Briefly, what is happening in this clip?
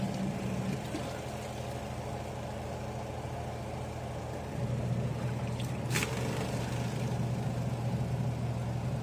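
Twin-tub washing machine running.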